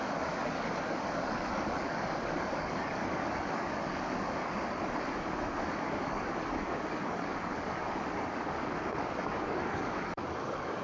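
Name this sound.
stream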